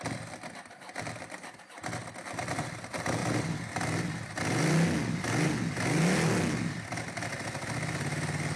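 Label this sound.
motorcycle engine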